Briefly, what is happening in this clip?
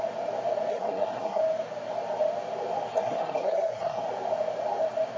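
Receiver audio from a 432 MHz moonbounce (EME) station: a weak signal echoed off the Moon, heard as a single tone that wavers and breaks up in steady, narrow-band receiver hiss.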